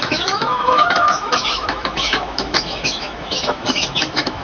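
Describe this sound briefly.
Steel open-end wrenches clinking against each other and against the spindle and collet nut of a trim router as they are fitted on and worked: an irregular run of sharp metallic clicks.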